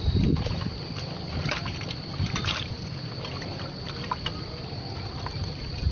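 Water sloshing and splashing in a stainless steel bowl as hands rinse live river prawns, with louder swishes just after the start and again about five and a half seconds in, when the prawns are lifted out dripping.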